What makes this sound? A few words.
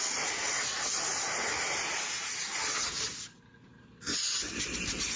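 compressed air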